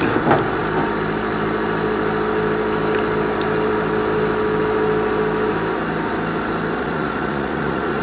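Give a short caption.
John Deere 610C Turbo backhoe's diesel engine running steadily with an even low pulse, while the backhoe arm is worked from the cab.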